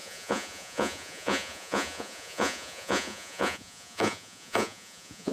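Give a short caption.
A run of sharp knocks: a few light ones.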